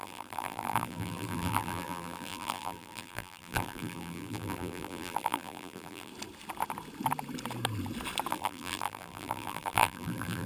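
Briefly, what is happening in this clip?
Scuba diver's breathing heard underwater through the regulator.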